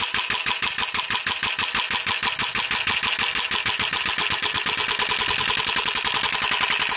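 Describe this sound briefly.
Homemade single-cylinder compressed air engine with a solenoid inlet valve.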